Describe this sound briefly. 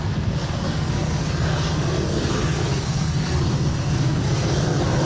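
A diesel freight train passing close by.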